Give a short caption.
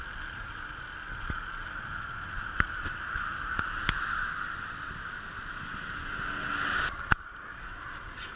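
Steady rushing of wind and tyre noise from road bicycles riding at speed on asphalt, with a few sharp clicks.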